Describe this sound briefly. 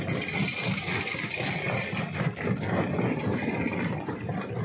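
Rock crusher running and crushing stone: a dense, continuous clatter of rock breaking and rattling over the steady drone of the machine.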